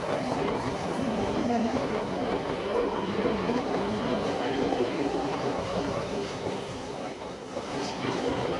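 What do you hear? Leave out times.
700 series Shinkansen train departing, its cars rolling past with a steady running noise and a faint hum.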